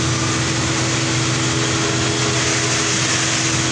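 Truck engine running steadily while driving, heard from inside the cab: a constant low hum with a steady tone over it.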